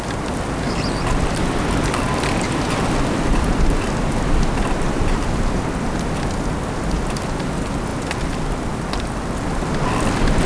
lancken-granitz: holunderbaum - the city, the country & me: elder tree
same tree next day
the city, the country & me: march 8, 2013
Amt für das Biosphärenreservat Südost-Rügen, Germany, 8 March 2013